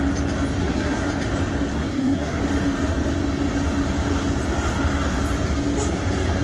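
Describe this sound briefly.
Union Pacific freight train's tank cars and covered hoppers rolling past on the rails: a loud, continuous rumble that holds steady throughout.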